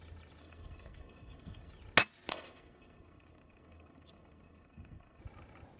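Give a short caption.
A single shot from a pre-charged pneumatic air rifle: one sharp crack.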